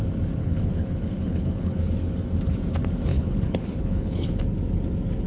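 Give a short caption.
Steady low rumble of a car's engine and road noise, heard from inside the cabin as the car creeps along in slow traffic, with a faint steady hum.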